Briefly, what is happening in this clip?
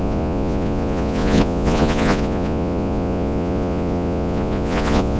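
Loud, steady electrical buzz made of many stacked tones.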